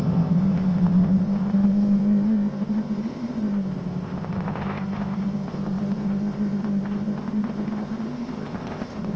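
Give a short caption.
Classic Formula Ford's 1600 cc Ford Kent four-cylinder engine under racing load, heard from the cockpit, its pitch climbing steadily through each gear and dropping suddenly at three upshifts, with two short easings of the throttle in between. Wind rushes over the microphone throughout.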